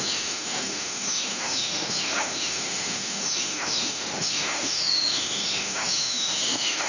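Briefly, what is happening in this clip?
Fully automatic hydraulic paper plate making machine running: a steady hiss over a low hum.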